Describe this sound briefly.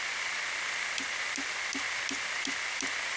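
A hand-held rock hammering a lithium battery to break its casing open.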